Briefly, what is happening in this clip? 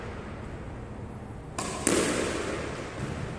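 Squash ball being hit in solo practice.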